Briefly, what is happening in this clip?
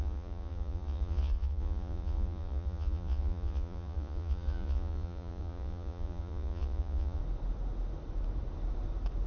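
Steady low rumble of a car driving along a city street, heard from inside the cabin through a dashcam's microphone: engine and tyre noise.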